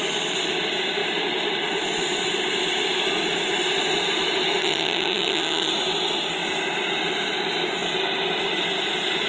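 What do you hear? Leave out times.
Sikorsky S-92A helicopter running on the ground, its twin turboshaft engines and turning rotors making a loud, steady turbine noise.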